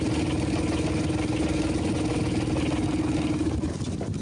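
Outrigger fishing boat's engine running steadily with a constant drone, which drops away near the end.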